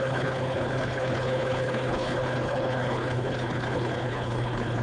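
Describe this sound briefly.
Motorcycle engine running steadily at motorway cruising speed, under heavy wind and road noise.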